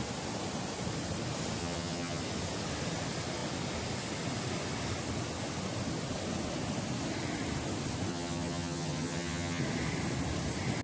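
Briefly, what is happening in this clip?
Waterfall cascading over boulders, a loud, steady rush of water running strong with rain-season flow.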